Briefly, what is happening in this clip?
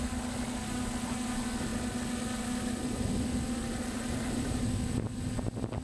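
DJI Flamewheel multirotor's electric motors and propellers whining steadily, heard from the GoPro on board, with wind noise on the microphone.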